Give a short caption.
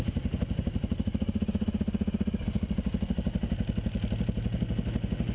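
Quad bike (ATV) engine running at steady low revs while under way, with a fast, even pulsing of its firing.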